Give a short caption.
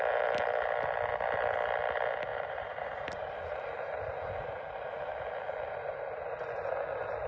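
Powerline interference noise from a radio receiver's speaker on the 430 MHz band.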